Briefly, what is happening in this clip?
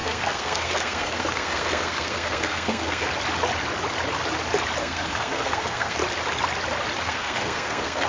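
Steady rushing of a shallow river flowing fast over riffles, with no let-up.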